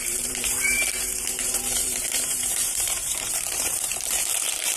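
Foil drink-powder sachets crinkling and crackling as they are handled and emptied into a steel saucepan, the rustling growing louder near the end.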